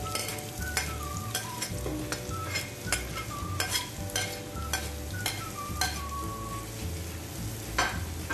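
Chopped red onion sizzling as it goes into hot oil with browning garlic, while a metal spoon scrapes it off a ceramic plate and stirs it in the pot, clinking and scraping again and again.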